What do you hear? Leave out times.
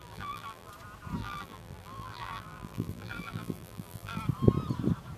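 Geese honking repeatedly in short calls.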